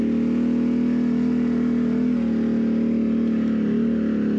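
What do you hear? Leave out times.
Can-Am Renegade XMR 1000 ATV's V-twin engine, fitted with RJWC dual exhaust pipes and a Monster Tune, running under way.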